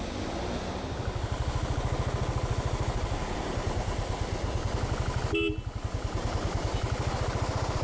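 Motorcycle engine running with an even low beat that grows louder about a second in, as the bike rides through a shallow stream crossing, with the rush of a waterfall behind it. A vehicle horn gives one short toot about five and a half seconds in.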